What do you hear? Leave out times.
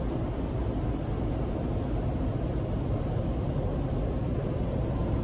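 Coleman Hanna car wash dryer blowers running.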